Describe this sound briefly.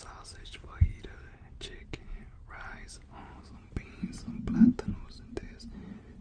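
A man whispering close to a microphone in stretches.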